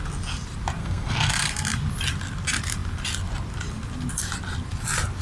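Cardboard box and its packing being handled: faint scattered rustling and scraping with small clicks as hands work inside the box to free the item, with a longer rustle about a second in.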